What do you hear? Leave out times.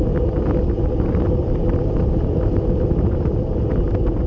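Steady wind rush and road rumble on a road bike's mounted camera while riding in a fast group, with scattered faint ticks.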